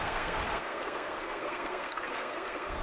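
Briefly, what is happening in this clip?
Shallow mountain stream running over stones, a steady rushing of water.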